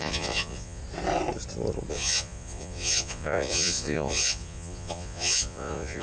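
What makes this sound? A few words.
knife sharpening steel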